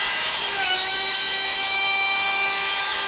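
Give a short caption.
CNC router spindle running and its bit cutting a pocket in wood: a steady machine whine over the noise of cutting.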